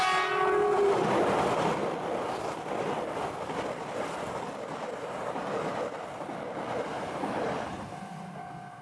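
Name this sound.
train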